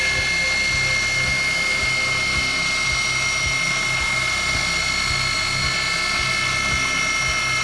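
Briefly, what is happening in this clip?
ProtoTrak DPM3 CNC mill's spindle running with an engraving cutter cutting lettering into a metal bar: a steady high whine made of several constant tones.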